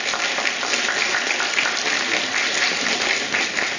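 Audience applauding with dense, steady clapping.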